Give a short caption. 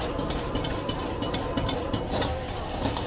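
A metal ladle scraping and clanking against a wok during fast stir-frying, with many short knocks, over food sizzling and the steady roar of a gas wok burner.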